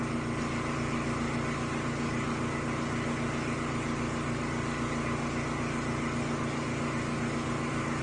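A steady machine hum: several low tones held together, with a fast, even pulse running through them.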